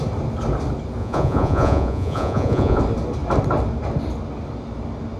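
Inside a London Overground Class 710 electric multiple unit running along the line: a steady low rumble of wheels on rail. The clatter of the wheels over the track grows louder for a couple of seconds in the middle, with a run of knocks.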